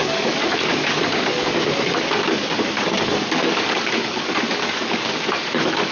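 Rain falling on the roof of a hunting box blind: a steady hiss with many separate sharp drop strikes scattered through it.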